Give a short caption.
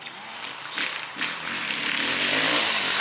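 Off-road enduro motorcycle engines revving up and down hard as riders push through dirt and a steep muddy climb. Voices can be heard at times, and the sound changes abruptly several times.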